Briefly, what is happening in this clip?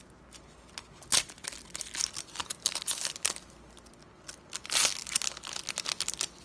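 Foil wrapper of a Pokémon TCG booster pack being torn open and crinkled by hand, a run of sharp crackling rustles.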